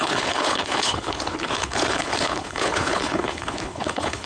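Crinkly rustling with many light clicks as a rifle is shifted and settled onto a camo shooting-rest bag on a UTV's hood, dying down near the end as the shooter goes still to aim.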